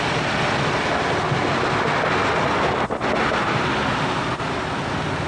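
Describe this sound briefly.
A stretch limousine driving slowly past: a steady rush of engine and tyre noise, mixed with wind on the microphone.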